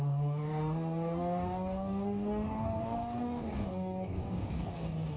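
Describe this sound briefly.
Honda Civic hatchback's four-cylinder engine heard from inside the cabin on track.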